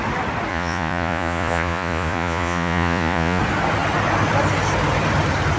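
Steady outdoor background noise, an even hiss with a low rumble, with one faint click about a second in.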